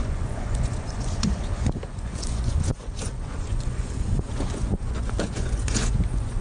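Wind buffeting the microphone, with scattered light clicks and crunches from a fillet knife cutting along a northern pike's bones.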